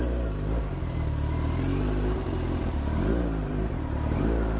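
Kawasaki Ninja 1000SX's inline-four engine running under way, loud, its pitch rising and falling several times. There is a short dip near the end before it picks up again.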